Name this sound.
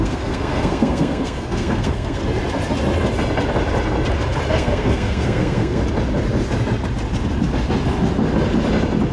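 freight train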